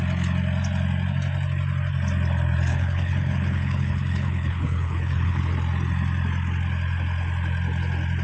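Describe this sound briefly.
Caterpillar E70B hydraulic excavator's diesel engine running steadily with a deep, even drone.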